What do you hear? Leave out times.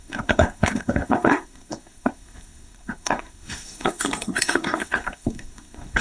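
A thin pointed steel tool scraping, clicking and prying against a small dented brass lighter tank in irregular bursts.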